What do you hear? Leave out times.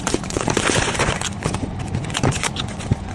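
Paper and plastic wrapping crinkling and rustling in the hands as a wrapped plant cutting is unwrapped.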